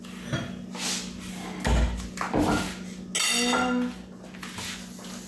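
Kitchen clatter as dishes are handled: a sharp knock with a thud about one and a half seconds in, two lighter knocks, then a dish clinking with a short ring.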